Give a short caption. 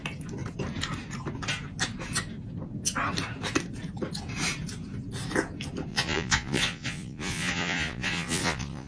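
Close-up chewing and lip-smacking, with many short wet mouth clicks, as a man eats slices of braised meat.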